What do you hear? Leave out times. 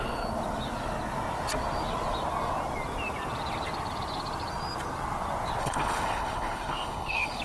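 A steel wrench working the hub retaining nut of a small horizontal wind turbine: scattered sharp metal clicks and taps.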